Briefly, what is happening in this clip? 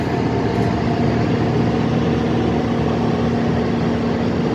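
Large Mitsubishi diesel engine of a Kohler generator set running steadily, a loud continuous drone with a steady hum.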